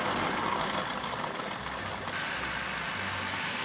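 Electric food processor running, its blade chopping whole shallots and garlic cloves. The motor's whine shifts higher in pitch partway through as the pieces are cut fine.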